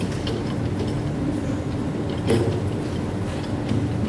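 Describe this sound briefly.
Chaotic double pendulum swinging and spinning on its pivot bearings, a steady mechanical running noise.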